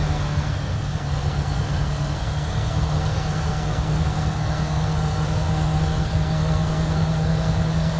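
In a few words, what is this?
motorcycle engine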